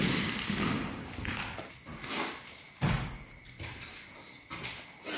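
Footsteps on a gritty floor strewn with debris, a step every second or so. A steady high insect trill joins about a second in.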